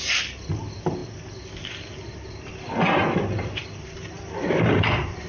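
A heavy steel machine being shoved onto a wooden truck bed: two loud scraping bursts, about three and four and a half seconds in, each lasting under a second.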